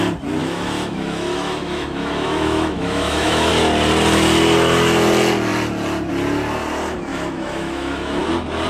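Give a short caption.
Off-road buggy's engine revving hard through a tire-smoking burnout, its pitch climbing and falling again and again, over the hiss and squeal of spinning tires.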